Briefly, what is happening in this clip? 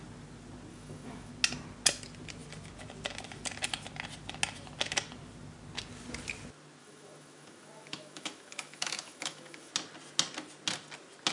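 Small precision screwdriver driving the two circuit-board screws into an optical mouse's plastic housing, with irregular light clicks and ticks of metal on plastic as the screws are placed and turned.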